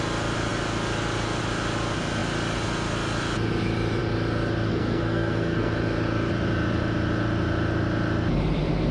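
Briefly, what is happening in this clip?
An engine running steadily at constant speed under a hiss of spraying water.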